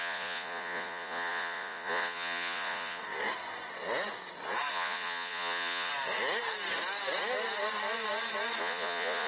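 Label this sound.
motorcycle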